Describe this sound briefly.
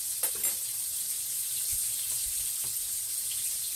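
Chicken pieces frying in hot grease in a skillet: a steady sizzle.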